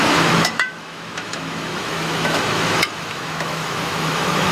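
Small metal crepe pans and a spatula knocking on a steel gas stove: two sharp knocks just under a second in and another about three seconds in, over a steady background rush with a low hum.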